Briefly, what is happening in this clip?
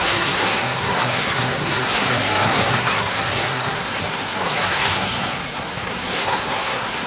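Heavy rain falling steadily.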